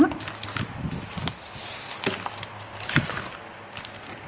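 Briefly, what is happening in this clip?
Paper being handled and pressed down on a craft table: scattered soft taps, knocks and rustles of journal pages and card, over the steady hum of an electric fan.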